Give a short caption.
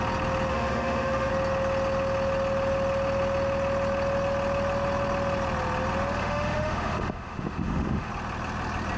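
A 5.9-litre inline-six diesel pickup engine idling steadily.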